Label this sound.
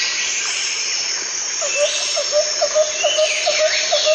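birds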